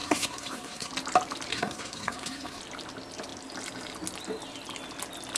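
Yoghurt chicken curry simmering in a kadai, with small bubbles popping, and a wooden spatula stirring and scraping through the gravy.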